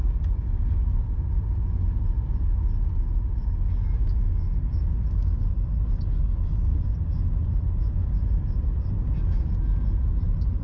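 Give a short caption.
A car driving, with a steady low rumble of road and engine noise heard from inside the cabin.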